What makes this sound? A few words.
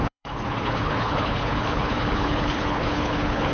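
traffic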